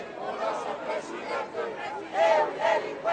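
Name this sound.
crowd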